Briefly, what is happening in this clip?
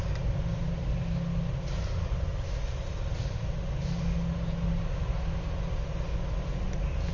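Steady low background rumble with a faint constant hum, and a few faint light taps scattered through it.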